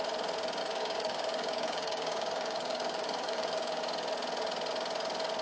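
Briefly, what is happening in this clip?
8mm film projector running: a steady motor whir with a constant hum and hiss.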